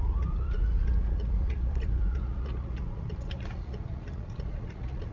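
Steady low rumble of road traffic with a police siren wailing, slowly rising and falling, as police cars go by. Scattered light clicks are heard over it.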